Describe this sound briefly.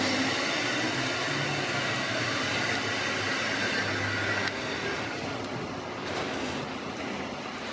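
A freight train's loaded coal hopper wagons rolling past on wet track.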